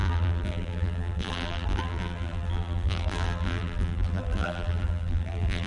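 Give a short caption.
Badminton rally on a hardwood gym court.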